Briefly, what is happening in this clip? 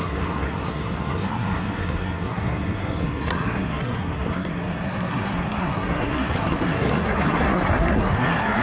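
Steady city traffic noise with a low hum while the bike stands still.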